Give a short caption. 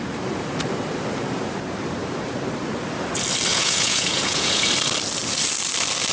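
Stream water running steadily over rocks, a constant rushing hiss.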